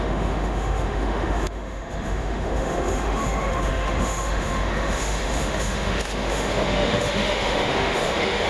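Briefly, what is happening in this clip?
Greater Anglia Class 321 electric multiple units, two coupled sets, running into the station platform to stop.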